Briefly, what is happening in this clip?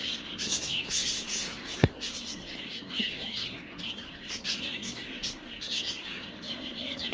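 Budgerigar chattering: a fast, continuous stream of chirps and warbles.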